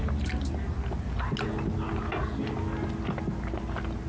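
Mouth sounds of someone chewing balut (boiled fertilised duck egg): soft, wet chewing with scattered small clicks.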